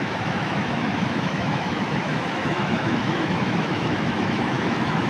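A loud, steady rushing noise with no clear pitch and no distinct knocks or beats.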